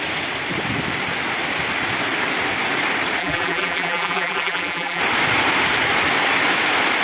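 Heavy rain pouring down, a steady, even hiss that holds level throughout.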